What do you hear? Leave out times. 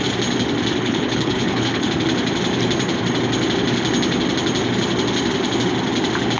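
Steady mechanical noise of a machine running: an even hum with a hiss above it, unbroken and unchanging.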